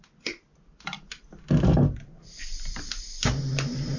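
Pliers and tools clicking and knocking against a wooden workbench, loudest a little before halfway, then a butane torch hissing steadily from about halfway through, with a couple of sharp clicks over it.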